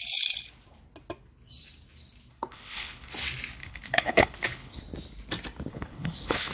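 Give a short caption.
Electric burr coffee grinder, set to 2.5, grinding coffee beans into its catch cup.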